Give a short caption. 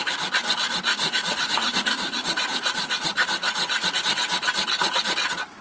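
Hand file rasping back and forth over a small metal gib key, in rapid steady strokes with two short pauses, filing it down to fit.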